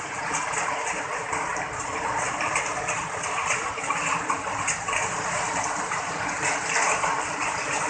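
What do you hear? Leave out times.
Heavy wind-driven rain pouring down, a dense steady hiss that swells slightly now and then.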